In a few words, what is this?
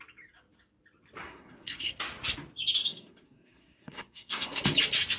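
budgerigar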